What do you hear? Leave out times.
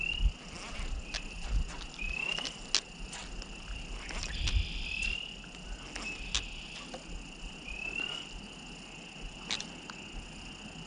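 Frogs calling around a pond.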